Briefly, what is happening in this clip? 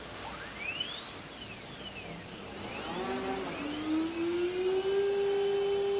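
ATC CNC router spindle whining while routing a wooden cabinet-door panel.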